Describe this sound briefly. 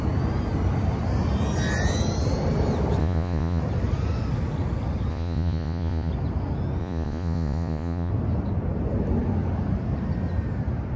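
Micro FPV quadcopter's BetaFPV 1102 13500kV brushless motors with 40 mm tri-blade props, heard faintly in flight as a thin whine that rises and falls in pitch with throttle changes, over a steady low rumble.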